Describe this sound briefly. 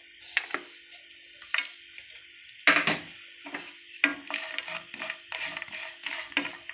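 Coconut pieces frying in a little oil in a non-stick pan: a steady sizzle with scattered pops and crackles.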